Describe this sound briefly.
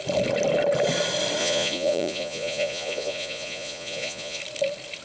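Scuba diver's regulator breathing underwater.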